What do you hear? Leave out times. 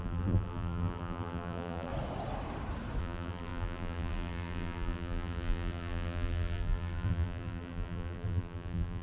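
Downtown street traffic on wet roads.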